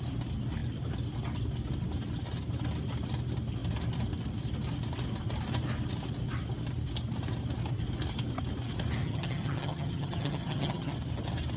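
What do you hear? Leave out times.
Hailstorm.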